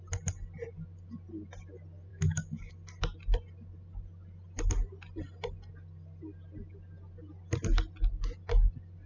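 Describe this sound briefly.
Computer keyboard and mouse being used: irregular clusters of sharp key presses and clicks over a steady low hum.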